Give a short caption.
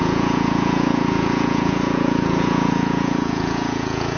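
Lawn tractor engine running steadily under load as the tractor is driven through thick mud.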